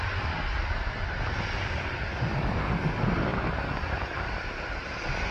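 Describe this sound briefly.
Boeing 777-300ER's GE90-115B turbofans at takeoff thrust, heard from behind as it rolls down the runway: a steady, loud jet rumble with a deep low end.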